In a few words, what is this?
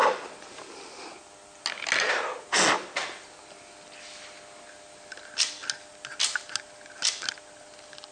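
blowing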